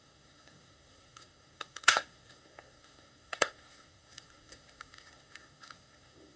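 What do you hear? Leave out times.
Hard plastic parts of a Ford Fiesta Mk6 dashboard air vent clicking, rattling and scraping as they are handled and worked by hand.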